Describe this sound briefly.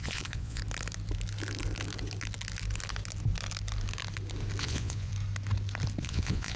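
Shards of broken glass handled and rubbed between the fingers close to the microphones: a dense, irregular run of small sharp clicks and scratchy crackles.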